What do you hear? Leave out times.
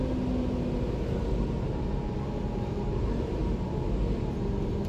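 Volvo B7 double-decker bus's diesel engine running as the bus drives along, heard from the upper deck. Its note steps up and down in pitch several times.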